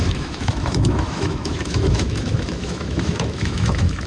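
Scattered clicks and light knocks of hands rummaging in a nylon-mesh crab pot and against its wire frame, the sharpest knock about a second in.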